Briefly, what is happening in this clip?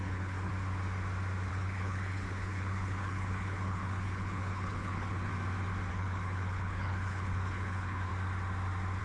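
Car cruising at a steady highway speed: an even low engine drone under a constant hiss of road noise.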